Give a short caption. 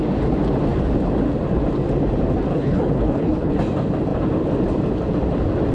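Steady rumble of a moving passenger train's steel wheels on the rails, picked up from the open rear platform of the last car, a 1928 Pullman private car. It keeps an even level throughout, with no horn or braking.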